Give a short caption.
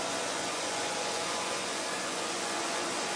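Wood-Mizer LT70 band sawmill cutting through a squared log, its engine running steadily under load as the band blade saws along the cut, with a continuous even rushing noise and a faint hum.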